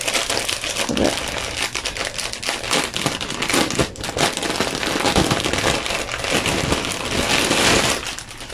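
Clear plastic bag crinkling and rustling steadily as it is handled and a bundle of small plastic packets of diamond-painting drills is pulled out of it.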